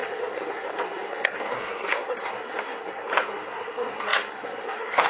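Steady background noise with about six short, sharp clicks scattered through it.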